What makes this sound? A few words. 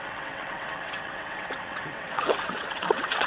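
fish splash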